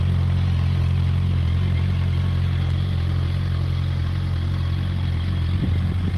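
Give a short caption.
Suzuki GSX650F's inline-four engine idling steadily through a carbon-fibre end can.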